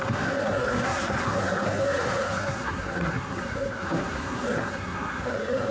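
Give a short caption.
JCB 3DX backhoe loader running, its diesel engine steady under a whine that breaks off and returns several times as the backhoe arm works. The bucket splashes in the water with a few sharp knocks.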